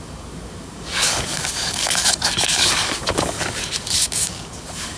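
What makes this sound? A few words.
paper pages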